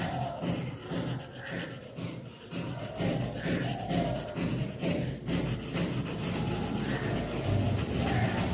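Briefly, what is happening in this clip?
Graphite pencil scratching across paper in quick back-and-forth shading strokes, with short pauses between runs.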